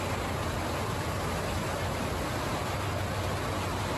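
Steady rushing water-park ambience, with water running down the slides and splashing into the pools over a low rumble.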